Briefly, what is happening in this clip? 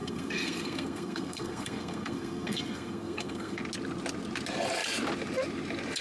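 Steady hum of a car's engine and ventilation running, heard inside the cabin. Scattered light clicks and rustles come from plastic slushie cups and straws being handled.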